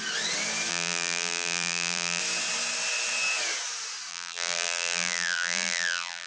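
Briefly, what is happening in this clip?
Corded electric drill running under load in two spells, its whine rising and falling in pitch as the speed changes.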